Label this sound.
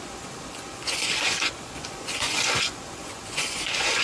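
rustling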